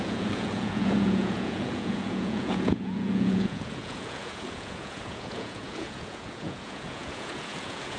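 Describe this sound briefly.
The Hydra-Sport's four Mercury 300 outboard engines droning at speed over the rush of spray and waves.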